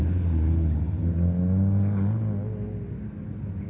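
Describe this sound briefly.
Racing car engines on a circuit. An open-cockpit sports prototype accelerates out of a corner, its engine note climbing in steps through quick upshifts. After a brief dropout, several cars lap the track, their engine notes rising and falling as they approach and pass.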